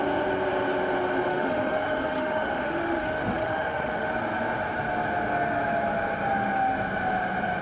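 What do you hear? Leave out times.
Running noise inside an E233-series electric train's motor car: the traction motors whine in several tones that fall steadily in pitch, the sign of the train slowing down.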